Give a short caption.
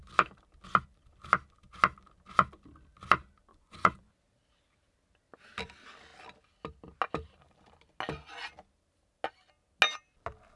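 A chef's knife cutting cucumber on a wooden cutting board. Slower, softer slicing strokes come first.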